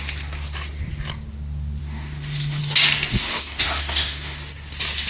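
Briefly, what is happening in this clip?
A deer thrashing inside a wire hog trap: hooves scuffling in the straw and its body knocking against the rusty wire panels in several rattling bursts.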